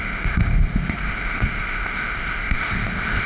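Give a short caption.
Mountain bike riding down a dirt trail: tyres rumbling over the ground and wind buffeting the microphone, with frequent knocks and rattles from the bike over bumps.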